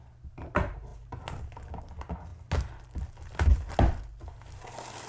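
Clear plastic shrink wrap being picked at, torn and peeled off a long cardboard diamond-painting kit box: crinkling and crackling plastic, with two sharp knocks about three and a half seconds in that are the loudest sounds.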